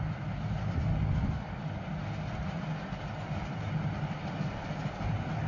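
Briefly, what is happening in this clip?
Tracked rice combine harvester running as it harvests: a steady engine drone with a thin high whine that drifts in pitch.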